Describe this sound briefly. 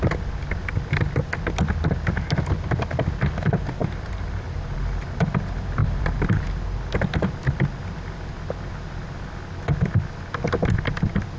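Computer keyboard being typed on.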